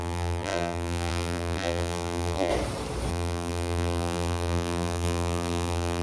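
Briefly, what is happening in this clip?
Sliced onions sizzling in hot oil in a nonstick frying pan as they are stirred with a spatula.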